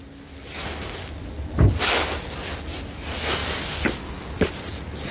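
Footsteps on parking-lot asphalt, a few scattered sharp knocks with the loudest about one and a half seconds in, over a low steady rumble.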